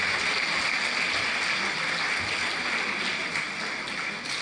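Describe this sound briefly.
Audience applause, dying away gradually.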